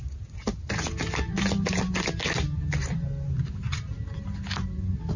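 Tarot cards being shuffled and handled, a quick run of papery flicks and snaps through the first half, then a single snap about four and a half seconds in.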